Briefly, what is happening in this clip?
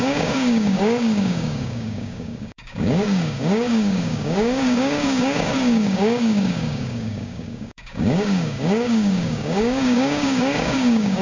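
A vehicle engine revving up and down over and over.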